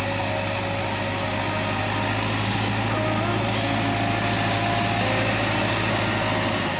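A steady, low, engine-like drone, with scattered short higher tones above it.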